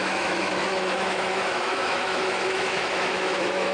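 Countertop blender running steadily at one speed, its motor holding a constant pitch as it purées herbs, onion and garlic in olive oil into a coarse marinade.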